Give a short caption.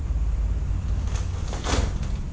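Taekwondo uniform snapping with each block and punch of a poomsae.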